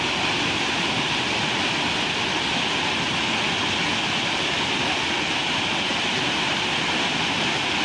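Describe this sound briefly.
Amiakhum Waterfall cascading over stepped rock ledges into a churning pool: a steady, even rush of falling water that does not change.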